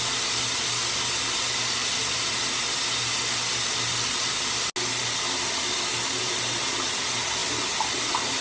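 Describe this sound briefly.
Water running steadily.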